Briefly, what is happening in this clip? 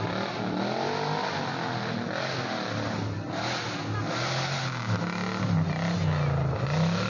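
Off-road 4x4 competition vehicle's engine revving up and down repeatedly, with its pitch rising and falling as it works through the course.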